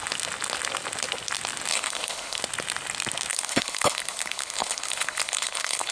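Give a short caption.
An egg frying in a pan over a wood campfire: a steady sizzle with frequent sharp pops and spits, mixed with the crackle of the burning wood.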